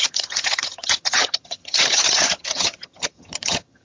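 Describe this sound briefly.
A trading-card pack's foil wrapper being torn open and crinkled in the hands.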